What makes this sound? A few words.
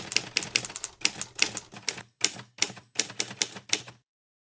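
typewriter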